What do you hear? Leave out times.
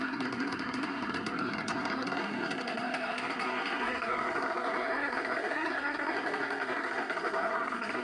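Yamaha DT50's single-cylinder two-stroke engine idling through its original stock exhaust, a steady buzzing run.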